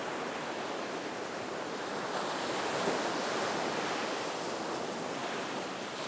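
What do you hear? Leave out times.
Gulf of Mexico surf.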